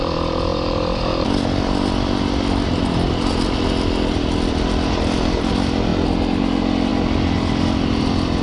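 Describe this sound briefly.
Yamaha YZ450FX's single-cylinder four-stroke dirt-bike engine running under way on a trail.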